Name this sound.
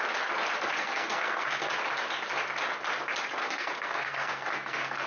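applause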